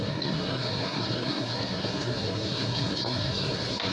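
Sliced shallots, garlic and Thai curry paste sizzling steadily as they fry in hot oil in a wok, stirred with a wooden spatula. A sharp knock about three and a half seconds in.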